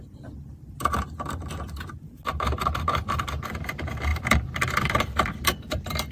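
Hands fitting plastic connectors, vent ducts and covers on a Toyota Prius hybrid battery pack: scattered small plastic clicks, taps and rattles at an uneven pace.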